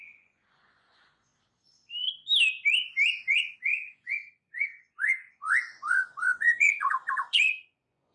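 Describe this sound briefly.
White-rumped shama singing: rapid runs of clear, short whistled notes, many sliding down in pitch.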